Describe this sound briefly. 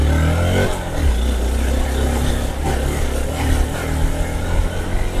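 Motorcycle engine running at low speed over a rough dirt track.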